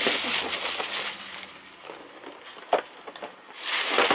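Thin plastic shopping bag rustling and crinkling as a hand rummages in it. It goes quieter in the middle, with a single sharp click about three seconds in, and rustles again near the end.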